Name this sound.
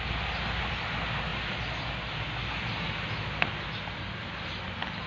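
outdoor ambience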